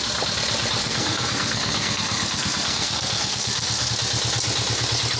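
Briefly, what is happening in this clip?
Strips of flour dough sizzling in moderately hot oil in an iron karahi.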